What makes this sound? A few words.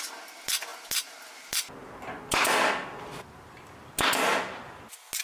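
staple gun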